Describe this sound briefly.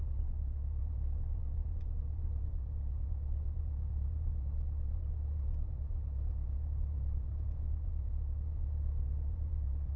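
Piper Warrior's four-cylinder Lycoming engine and propeller running steadily at low power, a constant low drone heard inside the cabin during the landing rollout.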